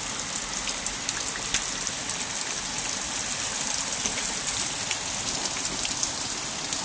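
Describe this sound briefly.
Torrential rain falling hard on tarmac, stone steps and garden foliage: a dense, steady hiss with countless individual drop splashes.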